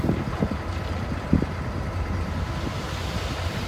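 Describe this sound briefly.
Dump trucks tipping loads of soil and rock.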